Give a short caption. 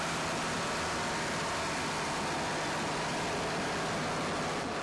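Loud, distorted, continuous parade noise that overloads the microphone.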